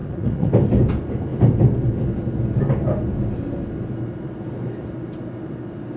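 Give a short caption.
Interior of a JR East E353 series electric train running at speed: a steady rumble and hum of the wheels and running gear, with irregular clicks and knocks as the wheels cross rail joints and points.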